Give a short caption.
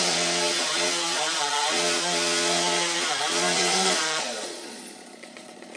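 Two-stroke chainsaw revving.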